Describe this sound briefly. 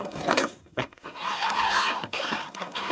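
Domestic geese honking loudly, several calls overlapping, with short breaks.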